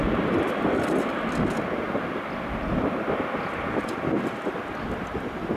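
Boeing 737-800's CFM56 turbofan engines at takeoff thrust during the takeoff roll: a steady rush of jet noise, easing a little near the end.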